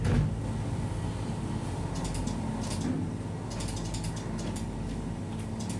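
Irregular runs of quick, ratchet-like mechanical clicks over a steady low hum.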